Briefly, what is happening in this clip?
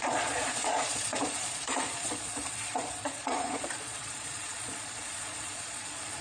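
Onion paste frying on medium heat in mustard oil in a kadai, sizzling steadily.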